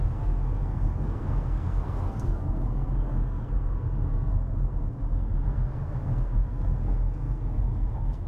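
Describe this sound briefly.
Steady low rumble of a car in motion, road and wind noise heard from inside the vehicle.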